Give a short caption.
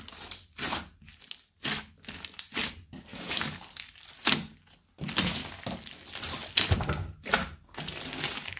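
Hands squeezing, folding and stretching a large mass of mixed slime with beads and crunchy bits in it.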